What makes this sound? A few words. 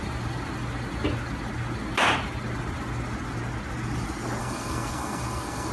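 knock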